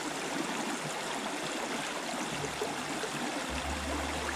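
Flowing river water, a steady rushing and rippling hiss. About three-quarters of the way through, a low steady hum comes in underneath it.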